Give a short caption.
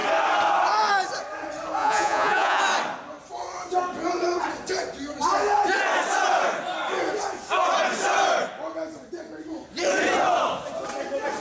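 Many men shouting at once in a large room: recruits yelling responses in chorus while drill instructors bark commands over them. The shouting comes in bursts with brief breaks.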